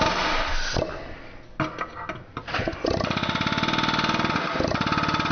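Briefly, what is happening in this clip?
Pneumatic air hammer hammering rapidly on a rusted, seized exhaust flange nut, trying to break it loose.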